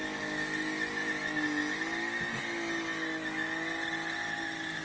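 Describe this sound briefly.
Modified car's engine held at high, steady revs while its tyres spin and squeal.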